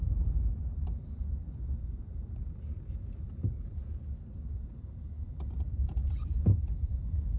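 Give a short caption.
1951 Lincoln Cosmopolitan convertible's flathead V8 running as the car drives, a steady low rumble with road and wind noise in the open cabin.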